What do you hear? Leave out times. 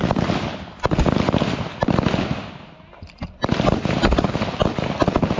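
Rapid, irregular gunfire from several M4-type carbines on a firing line, the shots coming close together and overlapping.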